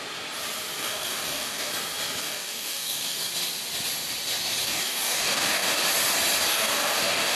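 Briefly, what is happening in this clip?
Durango & Silverton K-36 steam locomotive No. 481 backing slowly, hissing steam steadily with four long, louder blasts of steam.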